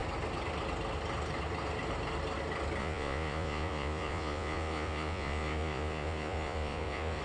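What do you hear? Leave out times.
DD13-551 diesel locomotive idling close by, its engine running at a steady low throb that does not change.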